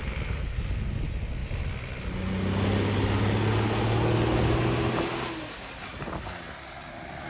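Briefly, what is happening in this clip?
M35 deuce-and-a-half army truck's multi-fuel engine running under way.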